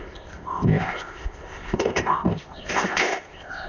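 Metal clinks and clatter: the metal pans and chains of a hand-held beam balance being handled, with several sharp knocks.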